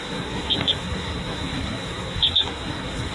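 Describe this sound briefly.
A baby chick peeping.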